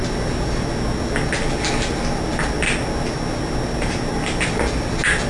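Clear latex twisting balloon being knotted by hand: a few short squeaks and snaps of the rubber over a faint steady background hiss.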